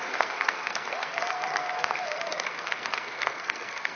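Audience applauding in a large hall, the clapping slowly fading. About a second in, one long held whoop rises out of the crowd and wavers before it stops.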